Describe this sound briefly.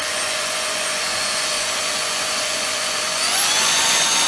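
MooSoo K17U cordless stick vacuum with a brushless motor running: a steady motor whine over rushing air, with a few low bumps.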